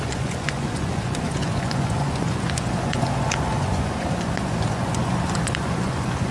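Wood campfire crackling: irregular sharp pops and snaps, the loudest a little past the middle, over a low steady hum.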